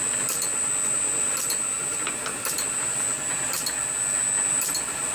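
Small metal lathe running steadily with a high whine, a light click repeating about once a second.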